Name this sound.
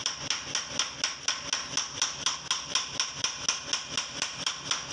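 power hammer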